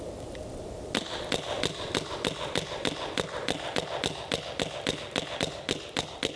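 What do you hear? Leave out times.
Planet Eclipse Etha 2 paintball marker firing with water in it instead of paint, unlubricated and in below-freezing cold.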